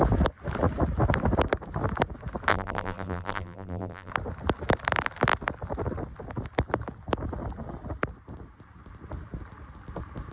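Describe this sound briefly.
Heavy rain falling.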